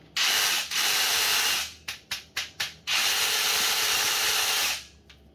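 A power tool run in bursts: one burst of about a second and a half, a few quick blips, then a longer burst of about two seconds.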